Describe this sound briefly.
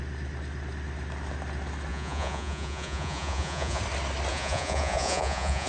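A truck driving: steady engine and road hum.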